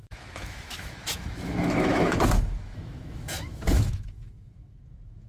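A door being opened and shut: a rush of noise with a sharp knock about two and a half seconds in, then a heavy thud just before four seconds in.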